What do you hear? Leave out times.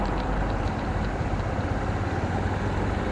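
Ride-along sound from a motorcycle in light traffic.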